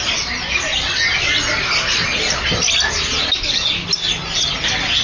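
Caged lovebirds chirping and squawking: many short, high calls overlapping at random.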